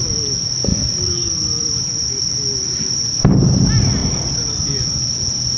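A firework shell bursts with one loud boom about three seconds in, trailing off over about a second, with a small pop about half a second in. Under it runs a steady, high-pitched chirring of insects.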